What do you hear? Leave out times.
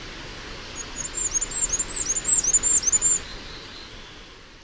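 A male firecrest singing.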